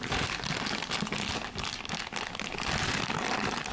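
Thin clear plastic bag crinkling and rustling as it is handled and pulled at, an irregular run of small crackles.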